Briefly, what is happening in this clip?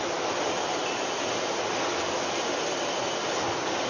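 Steady machinery noise of a fish fillet trimming line: conveyor belts and processing equipment running, an even noise with a few faint constant tones.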